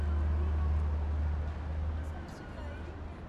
Brussels, Parvis de Saint-Gilles.
Crowd, ambulance, and a homeless man asking me what I'm doing.
Parvis De St Gilles, Saint-Gilles, Belgium, 21 May 2011